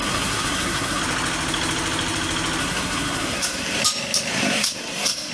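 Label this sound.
hammer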